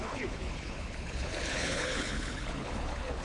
Rovinj, Croatia - seagulls and old people
seagulls searching for leftovers from the fish market, old people small talks, waves
29 December